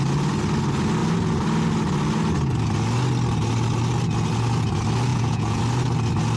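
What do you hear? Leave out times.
Pulling tractor's V8 engine running loudly, heard from the driver's seat: a steady low idle with a couple of small rises in pitch.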